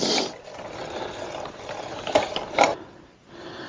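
Gravel bike coasting on a dirt track, with the rear freehub ticking faintly. The sound cuts out completely for a moment about two and a half seconds in.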